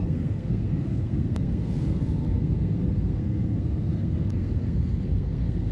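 Steady rumble of an Airbus airliner in flight, heard from inside the cabin: jet engines and rushing air. Two faint clicks come through it about a second and a half and four seconds in.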